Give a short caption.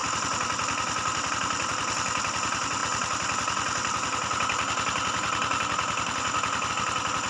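An engine running steadily at an even speed, a constant droning hum with a fast, even pulse.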